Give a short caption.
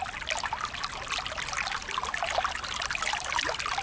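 Steady rush of running, splashing water, an even hiss thick with small splashes.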